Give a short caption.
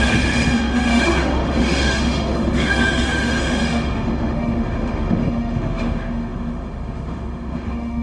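ÖBB class 2050 diesel-electric locomotive running past and pulling away.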